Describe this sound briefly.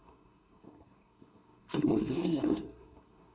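Onboard audio from a rocket in flight: faint crackling.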